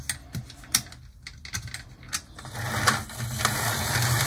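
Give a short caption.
HO scale Tyco/Mantua 4-6-0 steam locomotive model running on its track.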